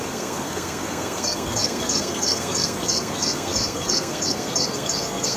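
Steady rush of water flowing through a concrete irrigation canal, with a bird giving a rapid series of high chirps, about three a second, that pause briefly and resume about a second in.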